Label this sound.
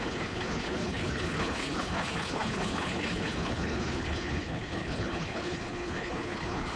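freight train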